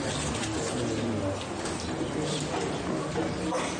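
Low, indistinct voices murmuring, with a couple of short clicks in the last second and a half.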